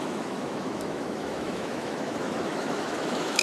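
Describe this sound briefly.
Sea surf washing and foaming over shoreline rocks.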